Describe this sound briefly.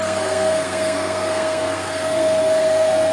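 Upright vacuum cleaner running with a steady motor whine over a constant rush of airflow.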